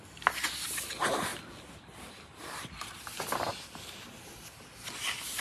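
Paper rustling as a hand brushes across and handles the pages of a large hardcover art book, a few soft swishes.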